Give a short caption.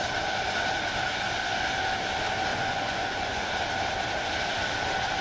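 Class 319 electric multiple unit's traction motors running loudly at speed, heard from inside the carriage at floor level. Two steady whine tones ride over the rumble of the train on the track.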